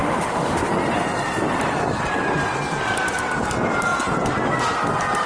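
An emergency vehicle siren holding a long tone that slides slowly down in pitch, over street noise.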